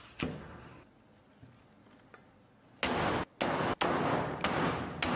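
Chinese cleaver chopping through a roast duck on a wooden chopping block: two chops early, a pause, then a fast run of heavy chops about half a second apart near the end.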